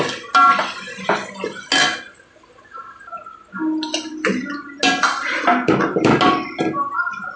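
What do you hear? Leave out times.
A metal spoon knocking and scraping against the side of a hammered metal cooking pot while stirring a thick masala, in a run of sharp, ringing clanks.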